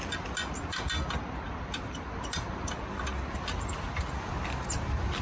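Irregular clicks and knocks from the metal parts of a tow-bar bike rack being handled and adjusted with a bike mounted on it. The loudest comes right at the start and a few sharper ones follow over the next three seconds, over a steady low rumble.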